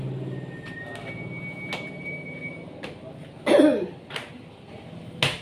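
Footsteps on wooden stairs: a few separate knocks about a second apart, with a short vocal sound a little past the middle that is the loudest thing heard.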